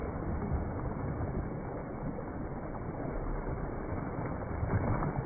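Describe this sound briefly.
Small, gentle waves lapping and washing steadily onto a sandy shore.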